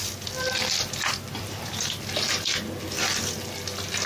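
Soft, faint squishing of buttery dough being squeezed and kneaded by hand on a marble countertop as the butter is worked into it, with a couple of small clicks, about a second in and again past halfway.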